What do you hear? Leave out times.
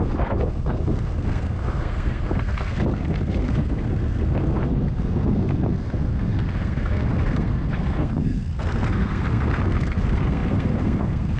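Wind buffeting the microphone during a mountain bike descent, over a steady rumble of tyres on a dirt trail, with frequent short knocks and rattles from the bike on rough ground.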